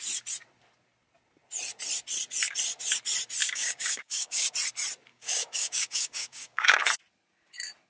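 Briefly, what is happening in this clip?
Aerosol spray can being shaken.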